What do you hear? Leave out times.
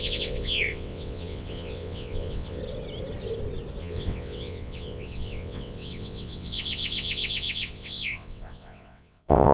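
Birdsong: high chirps and two quick rapid trills over low, repeated wavering calls.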